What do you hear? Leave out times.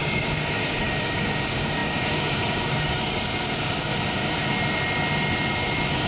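Airbus A319-131's IAE V2500 turbofan engines running at taxi power: a steady jet whine with several high tones held throughout.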